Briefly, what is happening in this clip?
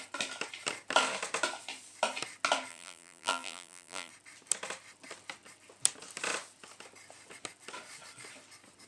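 Drawing on paper at a tabletop close to the microphone.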